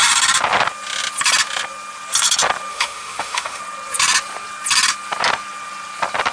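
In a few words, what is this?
woodworking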